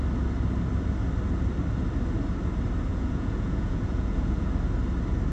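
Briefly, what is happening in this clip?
Steady cabin hum of a stationary car with its engine idling and air conditioning running.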